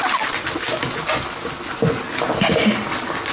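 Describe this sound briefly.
Guinea pigs chewing lettuce close to the microphone: rapid, crisp crunching.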